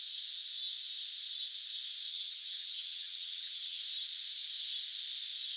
Soundscapes > Urban
AMBInsc Cicada Chorus Twilight Birds Insects Mid-August Kansas City Humid Usi Pro ORTF RambleRecordings
This is the sound of an early evening cicada chorus in Kansas City, Missouri. This was recorded on a Tuesday evening, around 19:00h in mid-August. While the cicadas dominate the sound, there are some bird sounds mixed in around #4:30. My mics are a pair of Uši Pros, mounted magnetically to the railing of a tall patio, about 1 meter apart and about 5 meters off the ground. The audio was lightly processed in Logic Pro, just to cut the lows and very slightly boost the mid-high frequencies where the cicadas were making the most noise. The weather was in the high 20s celsius, humid, still, and cloudless.
cicadas, twilight, insect, insects, field-recording, cicada, night, ambience, evening, summer, nature, birds, urban